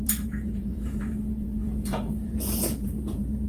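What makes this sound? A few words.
battery terminal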